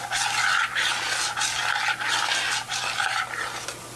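Metal spoon scraping around the sides and bottom of a stainless steel saucepan of liquid custard mixture, in repeated irregular strokes, working loose flour from the edges of the pot.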